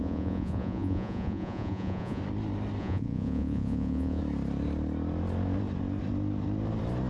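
Bajaj Pulsar 220's single-cylinder engine running under load while riding, its pitch rising and falling with the throttle. There is a brief throttle lift about three seconds in, and the revs climb near the end.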